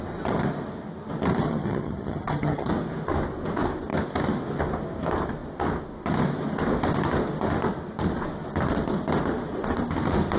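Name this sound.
fireworks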